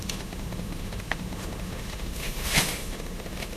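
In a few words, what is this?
plastic parts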